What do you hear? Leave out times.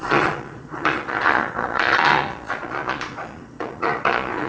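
Irregular clinks and knocks of metal plumbing fittings and a braided steel hose being handled against a water heater tank while the inlet is connected.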